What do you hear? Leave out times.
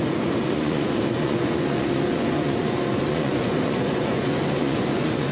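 Cabin sound of a twin-turbo Lamborghini Huracán's V10 at about 265 km/h in sixth gear, with heavy wind and road roar. The engine note wavers and rises slightly a few times.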